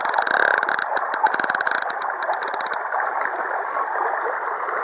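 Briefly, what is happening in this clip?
Shallow river water flowing and gurgling close to the microphone, a steady rushing.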